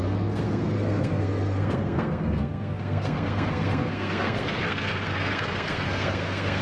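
Komatsu hydraulic excavator's diesel engine running steadily with a deep hum, while its steel bucket digs into a pile of crushed stone. About halfway through, a rough scraping and clattering of stones against the bucket grows louder.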